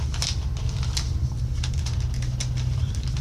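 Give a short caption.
Sealed baseball card packs being handled and shifted in a stack, giving a run of irregular small clicks and crinkles of the wrappers, over a steady low hum.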